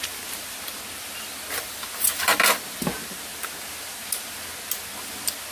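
Food packaging and tableware being handled while eating: a short burst of crackling clicks about two seconds in, then a few single light clicks.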